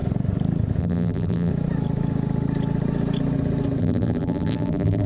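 Honda Jazz 50's small single-cylinder four-stroke engine running steadily at low revs as the bike creeps along at walking pace.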